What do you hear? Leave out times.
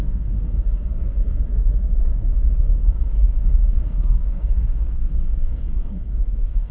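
Steady low rumble of a vehicle driving along a road, engine and road noise together.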